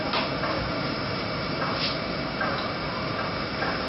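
Graphite pencil working on drawing paper, faint, with a few sharp ticks as the pencil taps and strokes, over a steady hiss.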